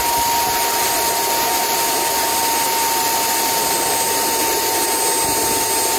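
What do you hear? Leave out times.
Jetfan 80 mm electric ducted fan driven by a HET 700-83-1445 brushless motor, spooled up to high power on 12S and drawing about 140 amps.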